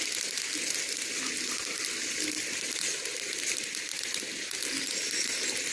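Lump-charcoal embers in a grill crackling, with faint irregular pops and snaps.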